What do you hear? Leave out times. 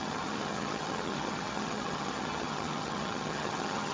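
xTool F2 Ultra laser engraver running while its MOPA fiber laser colour-marks a titanium watch dial.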